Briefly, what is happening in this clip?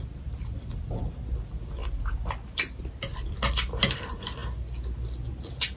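Close-miked eating of fried noodles: chewing and mouth sounds.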